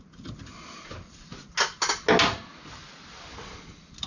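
Hand-work clatter at the brake master cylinder: light clicks and two sharp knocks a bit over one and a half seconds in, from tools and the Hydro Boost lines being worked free of their zip-tied bracket.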